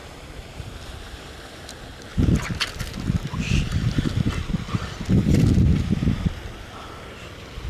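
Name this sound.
wind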